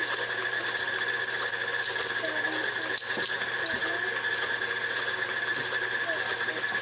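Electric stand mixer running steadily, its motor and gears giving a constant whine over a low hum, with a few faint clicks.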